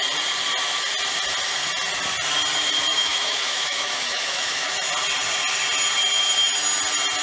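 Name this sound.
portable bandsaw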